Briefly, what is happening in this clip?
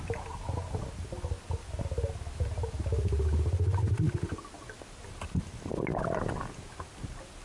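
Muffled underwater sounds of a freediver at work.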